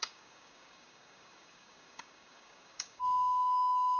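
Steady, loud test-card beep, a single unchanging tone of the 'please stand by' kind, cutting in about three seconds in. Before it, only quiet room tone with a few faint clicks.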